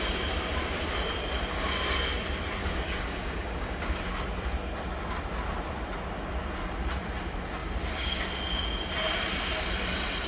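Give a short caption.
SBB Re 420 electric locomotive running light at low speed over station pointwork, with a steady low rumble.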